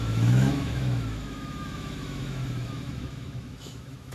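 1994 Chevrolet S10 Blazer's 4.3 V6 with true dual exhaust through glass packs, revved twice and then settling back toward idle, with a faint whine rising and falling with the revs. A single sharp click comes near the end.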